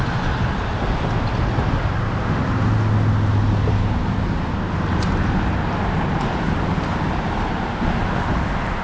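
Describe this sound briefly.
Road traffic on the bridge.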